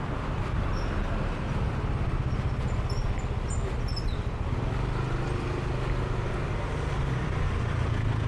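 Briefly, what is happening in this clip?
City street ambience.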